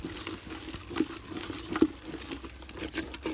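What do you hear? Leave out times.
A wooden masher stirring and mashing thick cooked saag greens in an aluminium pot.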